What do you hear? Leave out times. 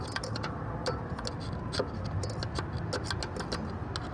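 Metal gasket scraper scraping old gasket off the thermostat housing mounting surface of a Jeep 5.2L V8.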